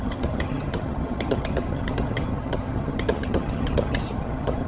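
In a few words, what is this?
clicking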